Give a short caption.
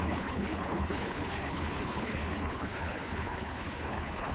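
Freight train rolling past.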